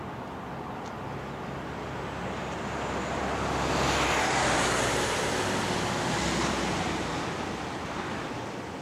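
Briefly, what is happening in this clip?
Steady road traffic noise.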